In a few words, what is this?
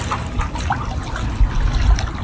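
dog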